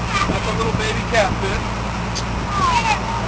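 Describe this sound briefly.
Steady low hum of the boat's engine running.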